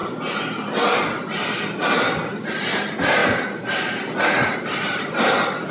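A man breathing hard in repeated noisy puffs in a steady rhythm, the heavy breathing of a high-intensity interval exercise set.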